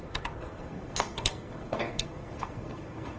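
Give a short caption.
Light clicks and taps of small metal parts as a BMW R90/6 steering damper rod is worked up into the steering head.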